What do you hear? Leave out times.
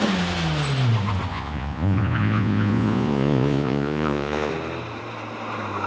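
Renault Mégane RS250 rally car's turbocharged 2.0-litre four-cylinder engine accelerating hard through the gears and passing by several times. Its note climbs with each gear and drops away as it goes past.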